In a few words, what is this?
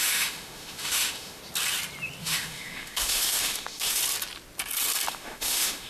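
footsteps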